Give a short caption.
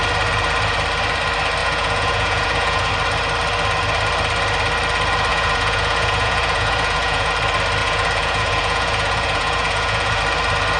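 A steady mechanical whir with a constant hum and several fixed tones, unchanging throughout.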